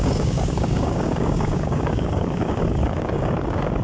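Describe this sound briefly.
Engine of a moving road vehicle running steadily at cruising speed, with road and wind noise.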